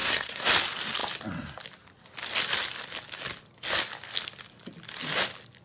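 Gift packaging being handled and pulled open by hand, in about five short crinkling rustles with brief pauses between them.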